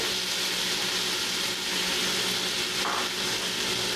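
Corn and sweet peas frying in a large pan on the stove: a steady sizzle.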